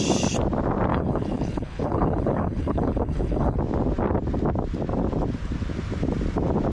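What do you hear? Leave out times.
Wind buffeting the microphone: a loud, low rush of noise that swells and dips with the gusts.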